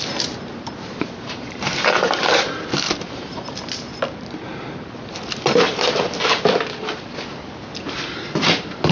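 A metal spoon scooping coarse dirt with small stones and twigs and scattering it onto a foam base and plastic sheeting: light patters and clicks in several short clusters with quiet gaps between.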